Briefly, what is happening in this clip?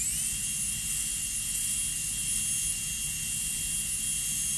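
High-speed dental handpiece with a 330 bur cutting the buccal groove of a maxillary first molar for an amalgam cavity prep.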